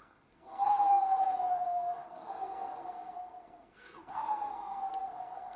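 A man's voice imitating the howl of a snowstorm wind, 'Hoooo woooo', in long high notes that slowly fall, two of them with a short break between.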